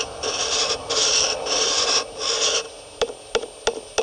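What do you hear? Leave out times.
A finger rubbing on a wooden tabletop, greatly amplified by a homemade high-gain listening amplifier set on low and played through an earphone held to the camera's microphone. It comes as a series of scratchy rubbing strokes.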